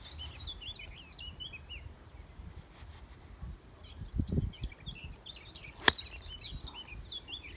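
A single sharp click about six seconds in as a 9-iron strikes a golf ball out of a sand bunker, a strike called heavy, over birds chirping steadily and a low wind rumble on the microphone. A low thud comes a little before the strike.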